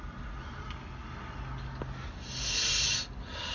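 A drag on a disposable vape: a hissing in-breath about two and a half seconds in, then a long hissing exhale near the end.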